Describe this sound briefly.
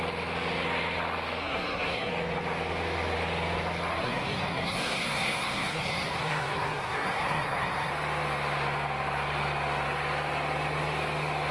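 Turbocharged diesel engine of a Preet 6049 tractor running hard under heavy load, dragging two harrows through soil.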